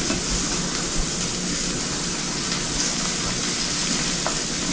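Sausage sizzling steadily in a frying pan, while a wire whisk stirs thick batter in a glass bowl, with one light clink about a second in.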